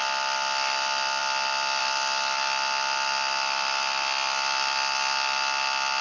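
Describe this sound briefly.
The OutIn Nano portable espresso machine's electric pump running with a steady whine, pushing water through a coffee pod to express an espresso.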